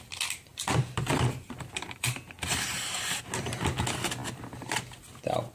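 Tightly sealed clear plastic blister packaging of a die-cast model car being cracked and pried open by hand: a run of sharp clicks and crackles, with a longer crinkling stretch around the middle.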